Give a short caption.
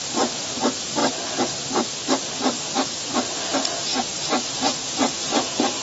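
Pen drawing short lines on paper.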